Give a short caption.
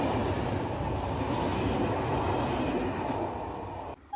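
Freight wagons of a long Italian goods train rolling past at close range, steady rumbling and clattering of wheels over the rail joints.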